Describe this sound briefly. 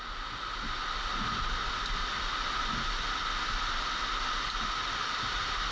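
Steady rush of an underground waterfall, with a few light clicks and knocks.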